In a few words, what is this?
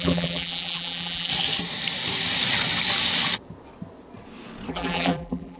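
tap water, knife chopping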